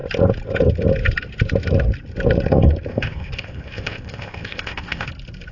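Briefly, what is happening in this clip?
Water sloshing and gurgling around a GoPro camera hung in the water, with many small clicks and knocks throughout.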